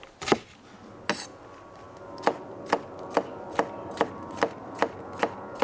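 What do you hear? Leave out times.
Cleaver chopping bell peppers on a wooden cutting board.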